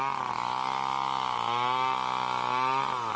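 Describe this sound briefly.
STIHL two-stroke gasoline chainsaw running at high revs while cutting a coconut log. Its pitch dips and recovers again and again as the chain bites into the wood.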